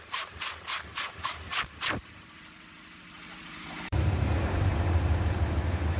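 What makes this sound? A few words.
diesel engine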